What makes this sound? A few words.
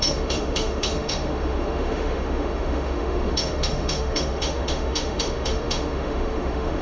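skimmer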